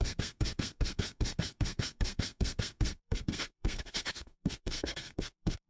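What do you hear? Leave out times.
Chalk writing on a blackboard.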